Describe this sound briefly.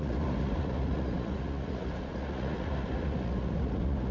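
Wind rumbling on the microphone over the steady wash of sea surf against jetty rocks.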